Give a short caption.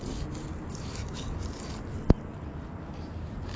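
Filleting knife rasping and crackling through a mangrove jack's scales and flesh, in quick runs of fine clicks.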